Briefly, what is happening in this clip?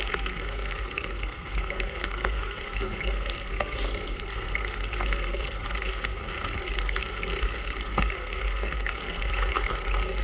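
Bicycle rolling over a gravel carriage road: a steady rumble of tyres and wind on the handlebar-mounted microphone, with scattered clicks and rattles from the bike over the stones.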